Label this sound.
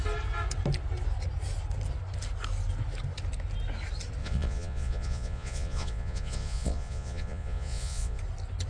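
vehicle horn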